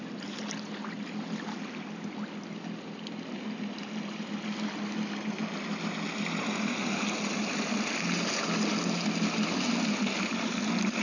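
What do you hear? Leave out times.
Yamaha jet ski's engine running at low speed, a steady hum that grows louder and softer as it circles, over the wash of water churned up behind it.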